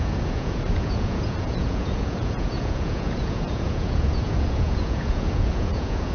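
Steady low rumble of wind on the microphone, with faint short high chirps scattered through it.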